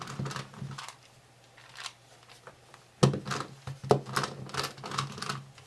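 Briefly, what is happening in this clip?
Plastic Rex Cube, a corner-turning twisty puzzle, clicking and clacking as it is turned quickly by hand, in bursts of rapid moves with short pauses between.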